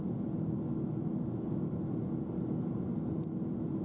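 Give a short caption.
Steady cabin noise of a Boeing 777-200 in its climb after takeoff, heard from a window seat beside the turbofan engine: an even low rumble with a constant hum running through it.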